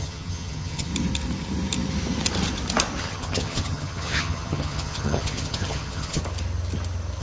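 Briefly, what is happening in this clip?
Gas burner of an OVENart Nero pizza oven running on a low flame with a steady low rumble.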